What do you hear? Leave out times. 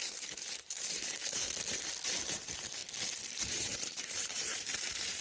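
Packaging crinkling and rustling continuously, with many sharp crackles, as a small package is opened by hand.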